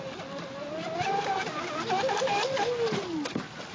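RC speedboat's motor whining out on the water, its pitch rising over the first second or so, wavering, then falling near the end as the boat runs across the pond. Short clicks in the middle and one sharp click near the end.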